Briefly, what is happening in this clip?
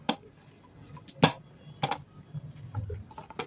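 Fingers and long nails rummaging in a plastic tub of wet paste and hard chunks of half-roasted nakhumat.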